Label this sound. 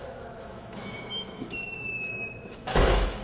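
door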